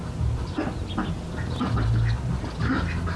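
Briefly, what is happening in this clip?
Ducks quacking and calling in many short, scattered calls, over a steady low drone of city traffic.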